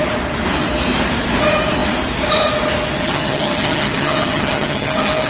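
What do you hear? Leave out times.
London Underground S Stock train running into the platform.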